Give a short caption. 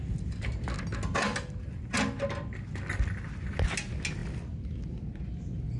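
A handful of sharp, irregular clicks and taps.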